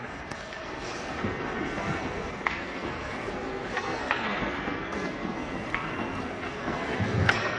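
Ice rink drill noise: steady scraping of skates on the ice with scattered sharp clacks of hockey sticks and pucks, the loudest clack about seven and a half seconds in.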